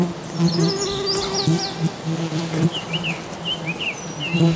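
A flying insect buzzing close by, on and off, with small birds chirping in the background and a few clicks.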